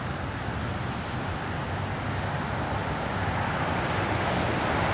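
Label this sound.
wind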